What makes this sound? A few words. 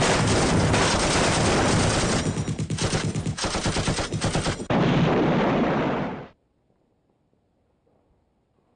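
gunfire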